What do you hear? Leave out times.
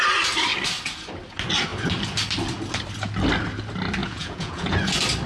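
Pigs squealing as they are driven into a metal pig crate.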